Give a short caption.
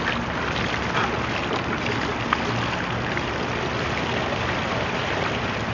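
Ice water pouring steadily from a bucket over a seated person's head and splashing onto the gravel, with a few small ticks in the stream.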